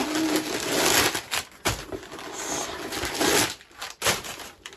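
White packing paper crinkling and rustling as it is pulled out of a backpack, in several loud surges that die down near the end.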